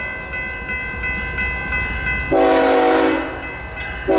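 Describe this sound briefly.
A BNSF locomotive's Nathan K5HL five-chime horn finishing the grade-crossing signal.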